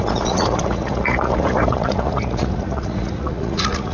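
Thin kofta curry bubbling in an aluminium kadai and then being poured out into a steel bowl, with a few light metal knocks of the pan against the bowl near the end.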